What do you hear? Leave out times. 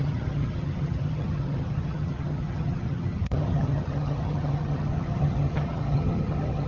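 Steady low rumble of outdoor background noise.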